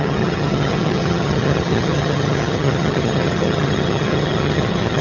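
Steady hum of a rolled-ice-cream machine's refrigerated cold plate running, a low drone with an even hiss above it.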